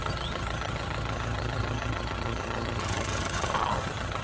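Tractor engine running steadily with an even, low-pitched drone, and a brief higher-pitched sound about four seconds in.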